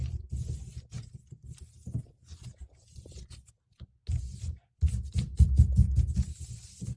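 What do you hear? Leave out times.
Long decorated false nails scratching over a textured foam brick wall panel.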